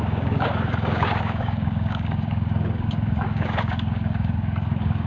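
Engine aboard an outrigger fishing boat running steadily with an even low hum.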